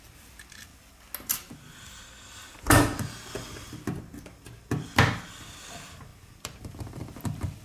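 Scattered sharp clicks and knocks of a smartphone and small repair tools being handled on a work surface during disassembly, with the two loudest knocks about three and five seconds in.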